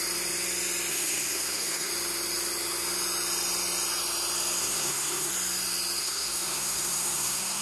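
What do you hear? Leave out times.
Pressure washer running steadily, its wand blasting a high-pressure water jet onto a canoe's plastic hull: a continuous hiss of spray over a steady hum from the machine.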